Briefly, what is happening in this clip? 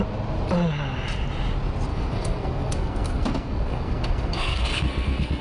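Kawasaki Ninja 250 motorcycle engine idling steadily.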